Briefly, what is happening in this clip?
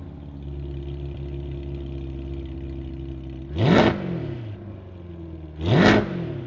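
Chevrolet C8 Corvette's 6.2-litre V8, fitted with Paragon Performance sport catalytic converters and the stock exhaust, starts up and holds a high idle.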